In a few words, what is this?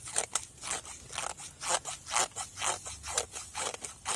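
ferro rod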